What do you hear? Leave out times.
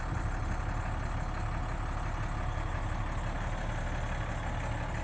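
Medium-duty fire rescue truck's engine idling steadily.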